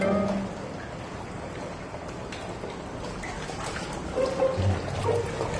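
Water from a garden hose spurting and trickling across a wet concrete floor, with a brief pitched sound at the very start.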